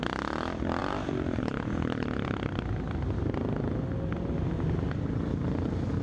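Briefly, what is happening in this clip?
Motorcycle engines of a group of bikes riding together, heard from the rider's helmet: engine pitch rises and falls several times as the bikes speed up and ease off.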